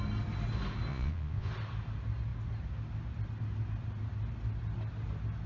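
Car engine and exhaust giving a steady low rumble as a lowered car drives slowly past.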